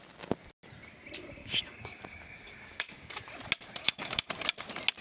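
Domestic high-flyer pigeons taking off, their wings flapping and clapping in a quick, irregular run of sharp claps that builds in the second half.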